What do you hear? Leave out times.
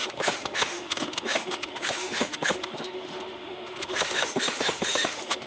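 Irregular clicks, knocks and crunches of outdoor carpentry work: footsteps on gravel and an aluminium stepladder being climbed, with a cordless nailer knocking against the shed siding.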